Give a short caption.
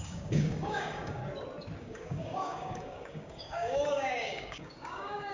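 Table tennis rally: the celluloid ball clicking back and forth off the bats and the table in a large echoing hall.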